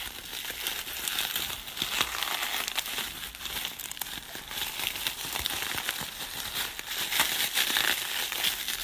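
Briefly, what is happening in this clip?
Plastic bubble wrap being handled and pulled open by hand, crinkling and crackling continuously with many small sharp clicks.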